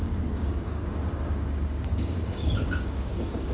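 Steady low drone of a PAZ 320414 bus heard from inside the cabin, with a hiss of released air from the bus's pneumatics starting about one and a half seconds in and lasting nearly two seconds.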